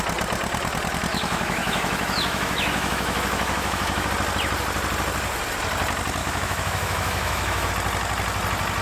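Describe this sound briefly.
A rooster crows.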